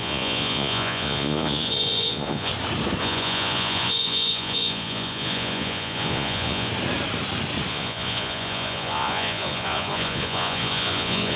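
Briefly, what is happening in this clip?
Vehicle horn honking in busy road traffic.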